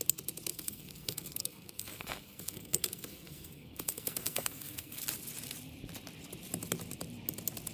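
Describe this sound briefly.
Yard work in a flower bed.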